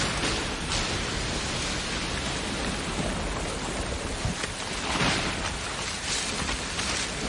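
Heavy rain pouring down, with a low rumble coming in underneath about half a second in.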